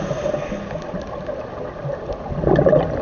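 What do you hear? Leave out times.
Scuba regulator exhaust bubbles gurgling as a diver breathes out.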